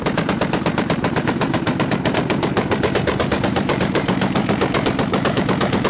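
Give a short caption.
Heavy machine gun mounted on a pickup truck firing sustained rapid automatic fire.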